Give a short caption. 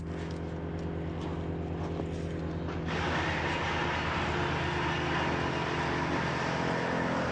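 A steady engine drone runs throughout.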